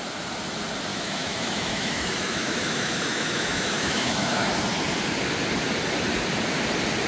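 Rushing water from a mountain waterfall and its rocky stream, a steady hiss that grows slowly louder.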